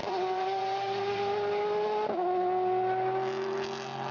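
Car engine at high revs shifting up twice, its pitch dropping suddenly at each gear change, about a quarter second in and again just after two seconds.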